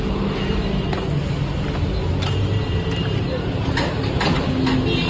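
Steady rumble of road traffic, with faint voices in the background.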